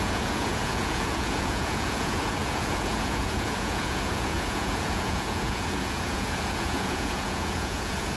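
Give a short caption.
Water jets of the Agam fountain splashing down into the basin.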